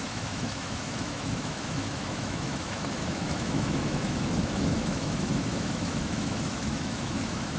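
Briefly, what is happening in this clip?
Steady rain falling.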